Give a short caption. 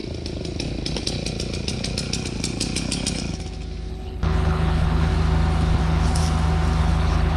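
Chainsaw running at full throttle in a felling cut through a large, very wet trunk, its pitch sagging under load and recovering again and again as the wet wood clogs the saw.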